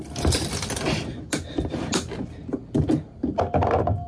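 Irregular clicks, knocks and light metallic clatter as hands work a boat's engine control lever and its push-pull cable. Near the end a loud, steady rushing noise cuts in abruptly.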